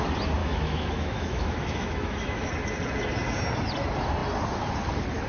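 Midtown street ambience: a steady low traffic rumble with faint, indistinct voices of passers-by.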